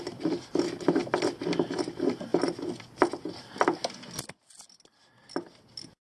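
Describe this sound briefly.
Hand ratchet clicking in short strokes as it works a valve-cover bolt through a short socket and extension, with light metallic clinks of the tools.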